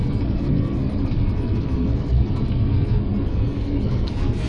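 Steady low rumble of storm wind and heavy seas, heard from inside a container ship's bridge. A hissing rush builds near the end as the bow ploughs into a wave and throws up spray.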